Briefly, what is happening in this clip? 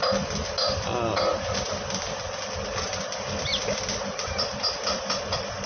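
A few sharp metal clicks and knocks from hands working on an oil expeller's barrel and clamp bolts.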